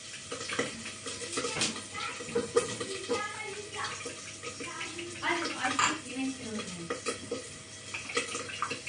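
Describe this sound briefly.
A utensil repeatedly clacking and scraping against a frying pan on a gas stove as food is turned, over a low sizzle of frying.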